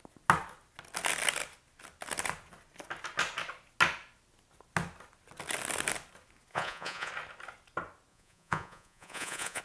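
A deck of tarot cards being shuffled by hand: repeated short swishes of sliding cards, about one or two a second, a few of them with a sharp snap.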